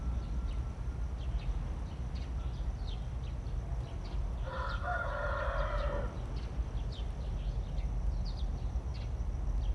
楓港海提, Fangshan Township - In the morning
In the morning next to the fishing port, Chicken crowing, Bird cry, Sound of the waves, Traffic sound
Zoom H2n MS+XY
Fangshan Township, Pingtung County, Taiwan, 28 March 2018, 05:03